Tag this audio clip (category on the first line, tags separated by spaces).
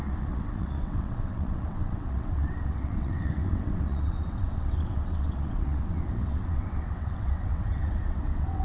Soundscapes > Nature
raspberry-pi soundscape field-recording meadow phenological-recording nature natural-soundscape alice-holt-forest